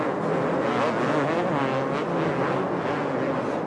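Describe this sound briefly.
Several 250cc two-stroke motocross bikes running together on a supercross track, their engines revving up and down over and over.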